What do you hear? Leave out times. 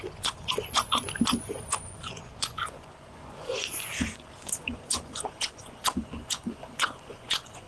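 Close-up chewing and biting of roast duck: wet mouth smacks and crunchy bites as many sharp clicks in quick, irregular succession.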